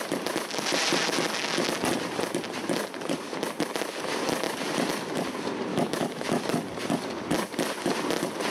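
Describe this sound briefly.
Hand-fired fireworks going off at close range from racks of mortar tubes: a dense, unbroken stream of pops, bangs and crackling.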